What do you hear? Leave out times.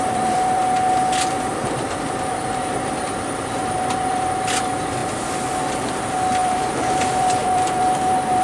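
Cab noise of an Alstom Coradia Meridian ETR425 electric multiple unit running along the track: a steady rolling noise with one constant whine.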